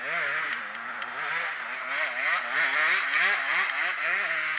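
Dirt bike engine revving up and down over and over, its pitch rising and falling about twice a second.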